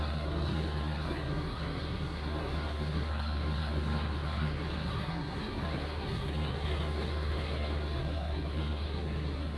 Kaohsiung International Airport, Taiwan - walking into the cabin
From the airport departure lounge, Towards the airport and into the cabin
Siaogang District, Kaohsiung City, Taiwan